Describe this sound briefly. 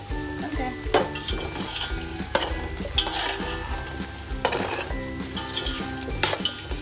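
A metal spatula stirs and scrapes diced potatoes, carrots and beans around a hot, oiled metal pan. Irregular scrapes and knocks of metal on metal sound over light sizzling as the vegetables fry.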